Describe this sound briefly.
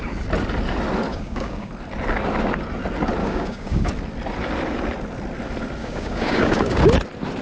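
Wind buffeting the microphone over a vehicle running on the move.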